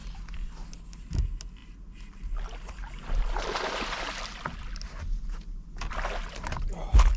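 Water sloshing around a bass boat, with a longer rush of splashing about three seconds in as a hooked bass fights near the surface, and a couple of knocks near the end.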